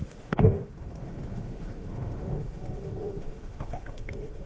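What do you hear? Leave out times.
Muffled underwater sound picked up by a submerged camera.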